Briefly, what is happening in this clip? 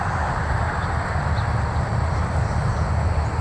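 Outdoor ambience: a steady low rumble with a distant hiss, and a few faint, short bird chirps scattered through.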